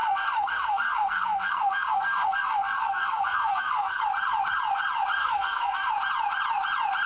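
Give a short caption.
Emergency vehicle siren sounding a fast, repeating up-and-down wail.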